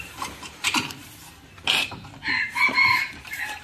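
A chicken calling in the background: one short call a little after the middle, with a few light knocks around it.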